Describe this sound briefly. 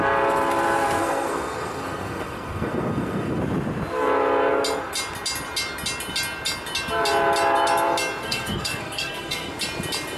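Diesel locomotive air horn sounding a series of long and short blasts as a freight train approaches a crossing.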